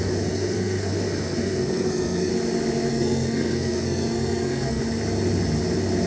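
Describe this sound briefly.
Electric fuel pump running with a steady hum and hiss, pressurizing new fuel lines to the carburetors while air is purged through them.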